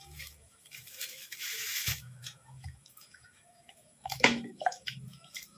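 Soft ube-filled German bread being torn apart by hand, with a brief rustling tear, amid close-up chewing. A short sharp knock about two-thirds of the way through is the loudest sound.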